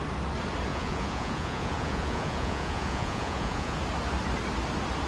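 Red Line electric commuter train approaching an elevated station platform: a steady low rumble with a rushing hiss over it.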